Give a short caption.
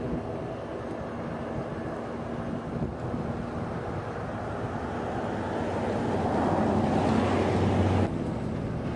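Boat engines running fast on open water, among them the outboard motors of small open skiffs and the engine of a larger fishing boat.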